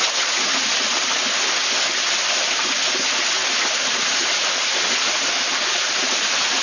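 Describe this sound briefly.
Steady rushing of running water, an even hiss with no breaks.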